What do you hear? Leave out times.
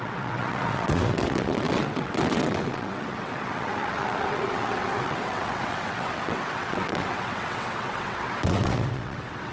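Aerial firework shells bursting overhead.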